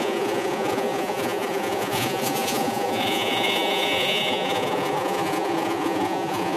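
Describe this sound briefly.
Coir pith screening plant running: screener, geared drive motors and belt conveyors giving a steady mechanical drone.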